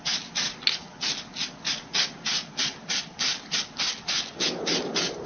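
Aerosol can of silicone-based conformal coating spraying in short, even hissing bursts, about three a second, as a gasket is coated.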